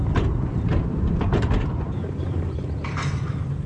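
Narrow-gauge locomotive engine running with a steady low rumble, with several metallic clanks and a short hiss about three seconds in.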